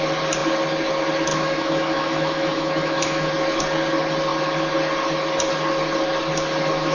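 Steady electrical hum and hiss of background noise, with faint short ticks at irregular intervals of about a second and a soft low bump near the end.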